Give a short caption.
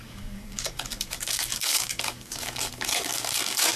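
Foil wrapper of a Panini Donruss basketball hobby pack crinkling and tearing as it is ripped open by hand.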